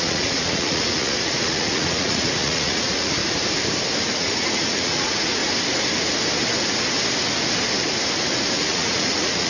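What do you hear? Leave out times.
Steady rush of a fast-flowing, shallow muddy river current: a constant even noise with no breaks.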